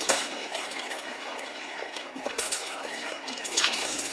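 Table tennis balls clicking off bats and tables: many light, irregular clicks.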